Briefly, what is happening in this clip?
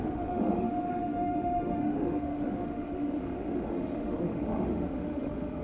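Local train slowing to a stop at a station platform.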